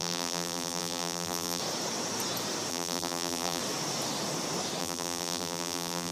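Steady outdoor background noise, an even hiss and low rumble with no distinct events.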